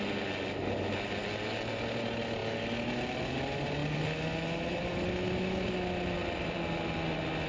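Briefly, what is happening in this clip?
Rotax 125 cc two-stroke kart engine at racing speed, its pitch climbing under acceleration and falling back each time the driver lifts for a corner, over and over.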